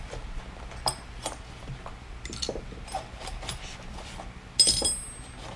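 Small metal and plastic GoPro mount parts clinking and clicking as they are taken out of a soft case and set down on a mat, with a louder ringing metallic clink about four and a half seconds in.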